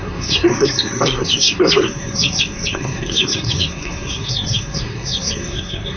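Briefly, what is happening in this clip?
Baby chicks peeping: many short, high-pitched cheeps in quick succession, coming in bouts.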